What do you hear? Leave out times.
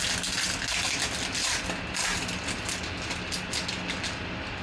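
Foil wrapper of a 2020 Panini Legacy football card pack crinkling as it is torn open and the cards are pulled out.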